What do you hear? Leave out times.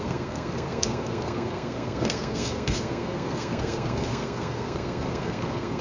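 A pen-style eraser rubbing pencil marks off kraft cardstock, over a faint steady room hum. A few sharp light taps and clicks come through.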